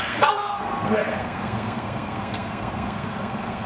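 A man's sharp called count near the start, with a second short vocal sound about a second in, over a steady low hum. A faint click comes about halfway through.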